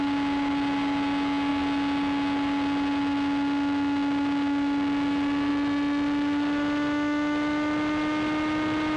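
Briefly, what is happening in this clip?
HobbyKing Bixler's 2200 kV brushless electric motor and pusher propeller whining steadily.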